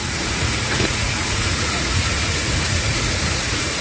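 Food sizzling in frying pans, a steady faint hiss, with a small click about a second in.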